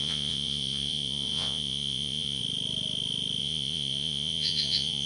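Insects in a forest setting keep up a steady high-pitched drone over a low steady hum. A quick cluster of three or four high chirps comes about four and a half seconds in.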